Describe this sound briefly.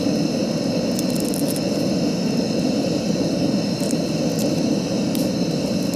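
Portable gas camping stove burning with a steady low roar, with a few faint clicks of a small knife peeling garlic.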